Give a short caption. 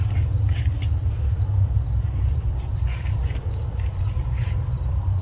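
A steady chorus of insects such as crickets chirping in high, even pulses, over a constant low rumble and a few faint rustles.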